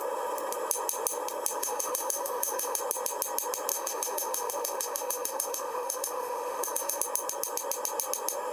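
Rapid, evenly spaced light hammer blows on a hot steel knife blade lying on an anvil, about five a second, in two runs: one from about half a second in, another near the end. A steady hum runs underneath.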